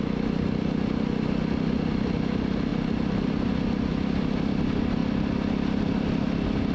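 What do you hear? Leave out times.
Jawa Classic motorcycle's single-cylinder engine and exhaust running steadily while the bike cruises at an even speed, with no clear revving or gear changes.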